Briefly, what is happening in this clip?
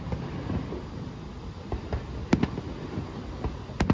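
Aerial firework shells bursting with sharp bangs, about half a dozen at uneven intervals, some in quick pairs, over a steady low rumble.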